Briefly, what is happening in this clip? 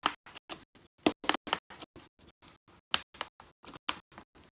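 Brittle coated sticks being crushed by hand inside a plastic bag.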